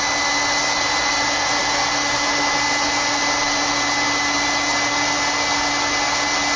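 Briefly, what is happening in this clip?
Hair dryer blowing.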